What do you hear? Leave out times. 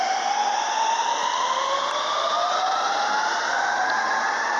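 Rapid Marine Liner electric train (JR 223-5000 and 5000 series units) accelerating away from the platform, its traction inverter and motors whining steadily upward in pitch.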